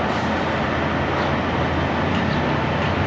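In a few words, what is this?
road traffic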